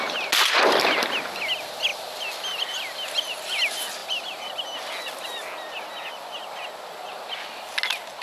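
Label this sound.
shotgun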